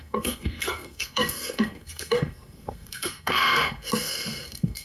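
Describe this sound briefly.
Chopsticks and a spoon clicking and knocking against a ceramic soup bowl, with several slurps of noodles and some chewing in between.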